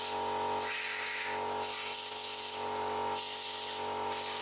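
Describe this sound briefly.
Compressed-air blow gun hissing in short blasts.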